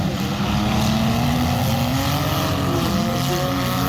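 Several demolition-derby compact cars' engines running and revving together, their pitches rising and falling over one another.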